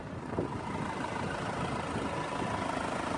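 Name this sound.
van engine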